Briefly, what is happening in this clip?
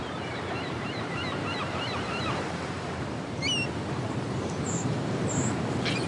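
Steady wash of harbour water.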